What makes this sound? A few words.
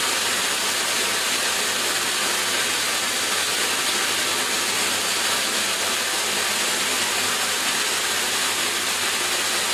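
vacuum cleaner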